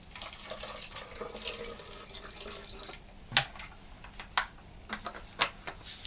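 Water poured from a plastic bottle into the narrow neck of a white plastic dog travel bottle, trickling for about three seconds. Then a few sharp plastic clicks, the loudest about three and a half seconds in, as the green fold-out trough cap is handled and fitted onto the bottle.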